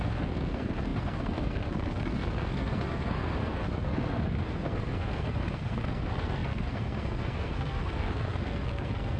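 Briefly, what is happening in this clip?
Motorcycle riding at a steady road speed: the engine drones steadily under a thick rush of wind across the microphone, with no change in pace.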